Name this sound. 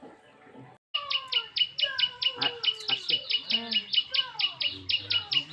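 bird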